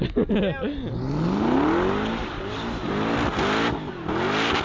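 Ford GT doing donuts: the engine revs hard, its pitch climbing and dropping several times, over a steady hiss of spinning, smoking tyres.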